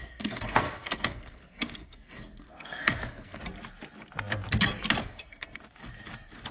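Irregular metallic clicks, clinks and knocks of hand tools, a socket wrench and extension, working at the brake master cylinder in an engine bay.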